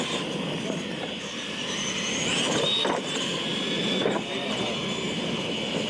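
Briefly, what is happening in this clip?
Radio-controlled monster trucks racing on dirt: a high motor and gear whine that rises and falls with the throttle, over the rough rumble of the tyres.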